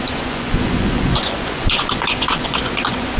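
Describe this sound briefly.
Computer keyboard typing: scattered key clicks in short, irregular bursts.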